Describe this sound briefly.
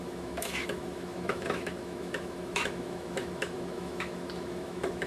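Wooden spatula clicking and scraping against a nonstick pan as stir-fried flat rice noodles are tossed, in irregular taps.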